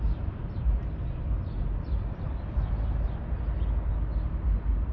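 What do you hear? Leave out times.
Wind buffeting the microphone as a steady low rumble.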